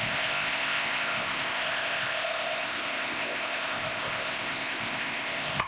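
Automatic vertical form-fill-seal powder packing machine running: a steady loud hiss with a constant tone through it, and a short click near the end.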